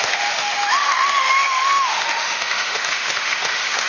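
Audience applauding steadily, with one held cheer rising over the clapping for about a second, starting about a second in.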